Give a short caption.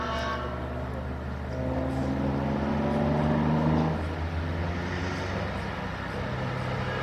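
A classic Chevrolet Chevelle passes with its engine running.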